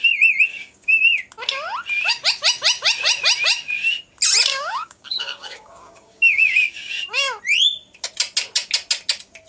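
Indian ringneck parakeet calling: wavering chatter and squawks, with a fast run of short rising notes, about four a second, in the middle.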